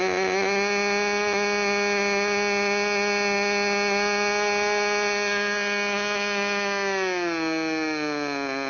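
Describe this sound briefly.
Modified K&B .61 two-stroke glow-fuel model airplane engine on its test run after an overhaul, running at high speed on a test stand.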